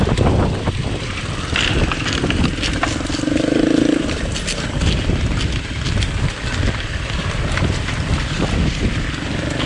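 Wind buffeting the camera microphone while riding a bicycle on the road: a loud, unsteady low rumble, with a brief humming tone about four seconds in and again near the end.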